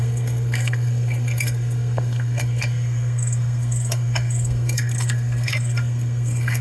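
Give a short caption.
Air Cool ceiling fan with a footprint-vent motor housing running, its motor giving a steady low hum.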